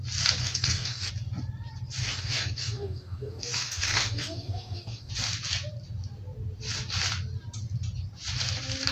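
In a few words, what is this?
breathing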